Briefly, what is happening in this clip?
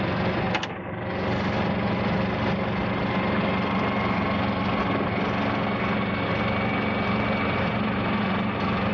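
Cabin noise of an Aixam Mega Multitruck microvan on the move: its small Kubota two-cylinder diesel runs steadily under load.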